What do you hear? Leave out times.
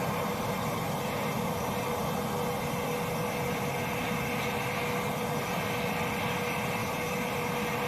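Air blower running steadily with a constant whine, forcing air into a charcoal forge built from a gas grill, along with the rush of the air-fed fire. The air flow is way too much, even with the gate open.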